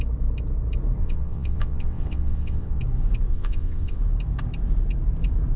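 Car driving, with steady low road and engine rumble inside the cabin and a regular light ticking about three times a second.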